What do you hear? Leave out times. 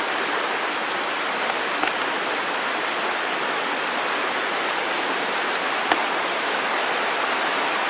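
A small, partly frozen forest stream flowing and trickling over rocks and ice, a steady rushing babble. A few brief ticks stand out.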